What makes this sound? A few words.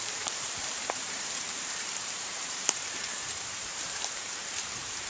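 rain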